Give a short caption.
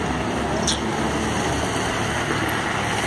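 Wind buffeting a camera microphone: a steady rushing noise with an uneven low rumble.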